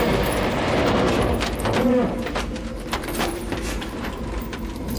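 Irregular clatter of sharp knocks and rattles over a steady low background noise.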